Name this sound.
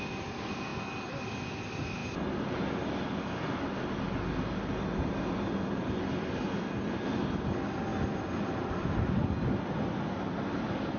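vehicle engine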